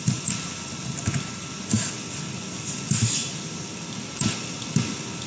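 Computer mouse button clicks, about eight short sharp clicks at irregular intervals, made while drawing connection lines between blocks in a diagram editor.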